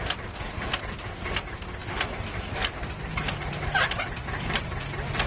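Old farm machinery running, with a regular knock about one and a half times a second over a low hum. A brief wavering higher sound comes about three and a half seconds in.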